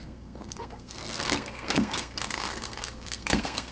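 Thin plastic film lid being peeled off a microwave meal tray: crinkling and crackling in an irregular run of rustles, starting about a second in and stopping just before the end.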